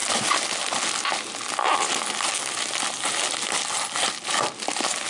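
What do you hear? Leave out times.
Bubble wrap crinkling and rustling as a package is unwrapped by hand, with many sharp irregular crackles.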